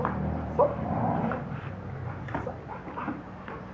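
A Rottweiler giving a few short, separate yelps and whines, eager for a tug toy held up above it.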